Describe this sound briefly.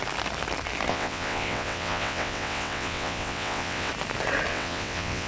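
Steady rain falling, with many small drops ticking on an open umbrella overhead.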